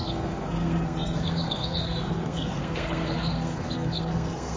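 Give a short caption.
Chickadee fledgling giving short, high-pitched dee-dee calls, repeated irregularly throughout, over a low background hum.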